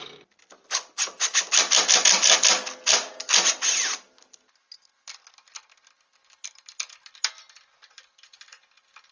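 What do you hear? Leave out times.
Cordless impact driver hammering self-tapping screws into the planer's metal body.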